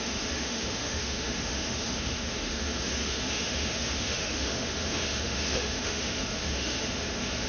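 Chopped and grated vegetables sizzling and steaming in hot oil in a large aluminium pot as they are sautéed, with a hiss that stays steady. Under it runs a steady low rumble with a faint hum.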